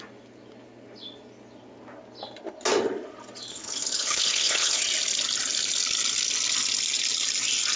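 Whirlpool top-load washing machine filling: water streams from the fill inlet splashing into the tub as a steady hiss, starting about three seconds in after a single knock and cutting off suddenly near the end.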